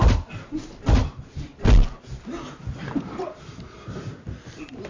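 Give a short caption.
Fight-scene punch hits.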